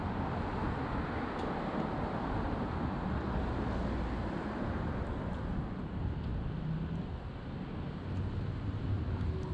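Steady city traffic on rain-wet streets: a low rumble of passing cars with the hiss of tyres on wet pavement.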